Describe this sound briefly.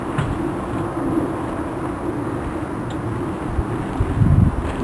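A steady low buzzing drone.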